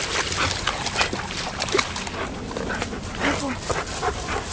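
Several German Shepherds jostling and scuffling together, with short whines among the rustle and clicks of their movement.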